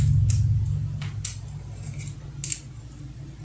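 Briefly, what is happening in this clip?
Scattered small, sharp clicks of a fingerboard skate tool and a Tech Deck truck's axle hardware, as a loose Hot Wheels wheel is refitted and its axle nut tightened.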